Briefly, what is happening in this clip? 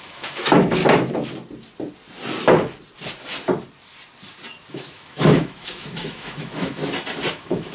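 Large plywood sheet being handled and laid down flat onto wooden battens on the floor: a run of wooden knocks, thumps and scraping.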